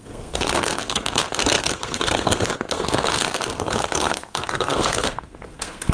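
Plastic anti-static bag crinkling as a graphics card is pulled out of it. It runs from about half a second in to about five seconds, followed by a few light knocks near the end.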